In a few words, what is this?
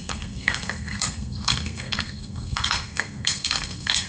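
slate pencils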